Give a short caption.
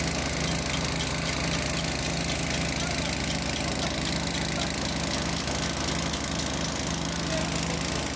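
Engine of a water-well drilling rig running steadily at a constant speed.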